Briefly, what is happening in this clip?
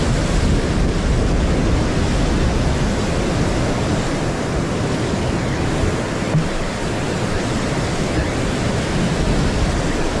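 Whitewater rapid rushing steadily around a kayak running through it.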